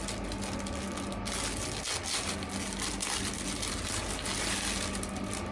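Clear plastic packaging bag crinkling and rustling as it is handled and opened by hand, with a few louder crackles around the middle, over a steady low hum.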